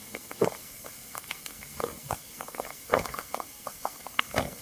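Close-miked gulps of a drink from a glass: four swallows a little over a second apart, with small wet mouth clicks between them.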